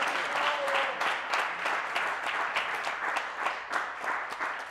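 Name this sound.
applause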